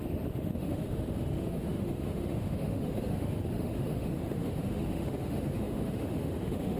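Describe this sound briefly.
Porsche 991 Carrera GTS's naturally aspirated 3.8-litre flat-six running hard at track speed.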